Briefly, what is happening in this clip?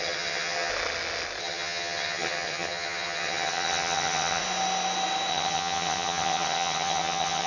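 Electric drill boring into a granite stair tread, clearing out the core left in the hole.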